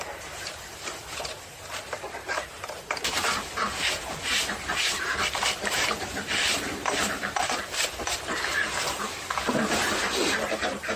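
Scraping and scrubbing packed sawdust and oily grime off a Stihl MS 180 chainsaw by hand. A metal tool scrapes around the clutch drum, then rapid rubbing strokes scrub it from about three seconds in. Near the end there is scraping inside the plastic sprocket cover.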